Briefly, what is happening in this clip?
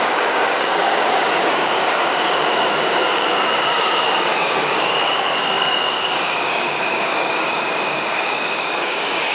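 New York City subway train running along the track at an underground station.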